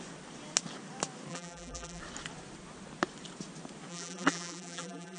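A person chewing a mouthful of food close to the microphone, with a few small sharp clicks, the loudest near the end.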